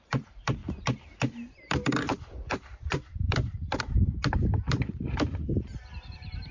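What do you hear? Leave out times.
Hammer blows on a wooden beam and its metal post base bracket.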